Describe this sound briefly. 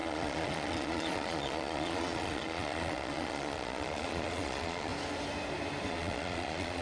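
Freight train hauled by several NSW 81 class diesel-electric locomotives going past.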